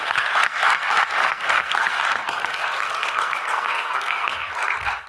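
Audience applauding: many hands clapping in a dense patter that starts abruptly and tails off near the end.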